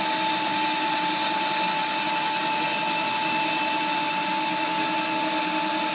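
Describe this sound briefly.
Protective-film roll cutting machine running, its circular blade cutting through a spinning roll of plastic film: a steady machine whine of several held tones over a hiss.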